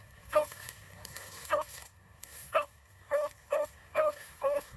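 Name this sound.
dog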